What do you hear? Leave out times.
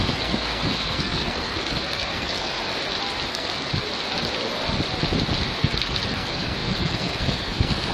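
Heavy cloudburst rain pouring onto a paved street and pavement.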